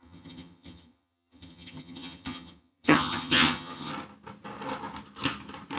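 Clicking and clattering of keys being typed: short scattered runs of clicks, then a faster, louder typing clatter from about three seconds in.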